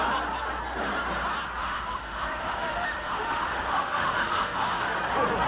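Audience laughing without a break, a dense crowd laughter at a fairly steady level.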